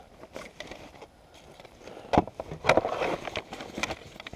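Handling noises as a fabric bag and a loose white plastic part are moved about by hand: scattered clicks and rustles, with two sharp knocks about two and a half and three seconds in, the loudest sounds.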